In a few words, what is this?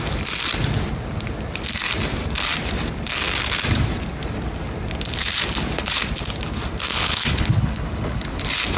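scissors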